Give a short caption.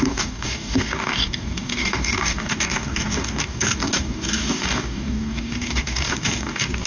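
A snap-off utility-knife blade carving bars of soap: dry crackling scrapes and crisp ticks as flakes shear off.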